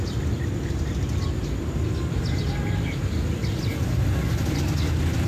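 Birds chirping in short, scattered calls over a steady low rumble that grows a little louder near the end.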